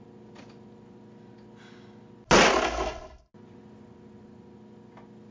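A single loud gunshot about two and a half seconds in, its ringing tail dying away over about a second before cutting off abruptly.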